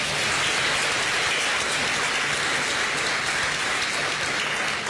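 A large seated audience applauding: dense, steady clapping that starts suddenly and eases off a little near the end.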